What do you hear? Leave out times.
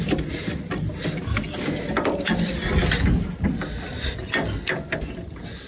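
Chickens clucking.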